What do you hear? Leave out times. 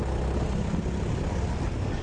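Go-kart engine running hard, heard from onboard, its pitch rising and falling over and over as the kart accelerates and slows through the corners.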